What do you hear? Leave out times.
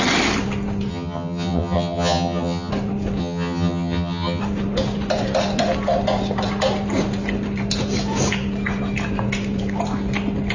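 Noodles being slurped and chewed.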